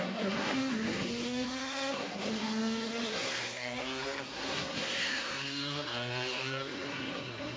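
Classic racing motorcycle engines running hard as bikes pass close, the engine pitch climbing and dropping back several times. More than one engine is heard at once.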